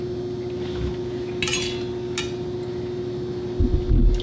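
A fork clinking against a metal plate, a quick cluster of clicks and then one more, over a steady hum; a low thump near the end.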